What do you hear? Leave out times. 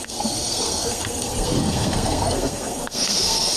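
Underwater sound through the camera's housing.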